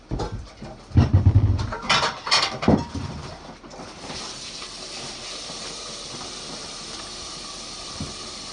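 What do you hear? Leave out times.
A few knocks and thumps.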